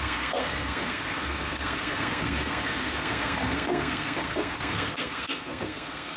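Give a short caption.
Chicken pieces sizzling in thick spiced masala in a nonstick pan as they are fried down for chicken kosha, stirred with a wooden spatula. A steady frying hiss runs throughout, broken by scattered knocks and scrapes of the spatula against the pan.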